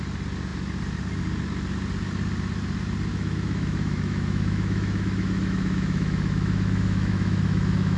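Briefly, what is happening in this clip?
Toyota LandCruiser 80 series, twin-locked with reduction gears, crawling over a rutted dirt and rock track. Its engine runs steadily and gets louder as it comes closer.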